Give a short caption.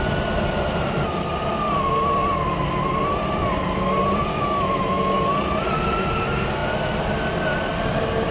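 Traxxas TRX-4 Sport RC crawler's electric motor and gear drivetrain whining under load as it tows a person in a wheelchair, over the rolling noise of its tyres and the wheelchair's wheels. The whine changes pitch as the speed changes.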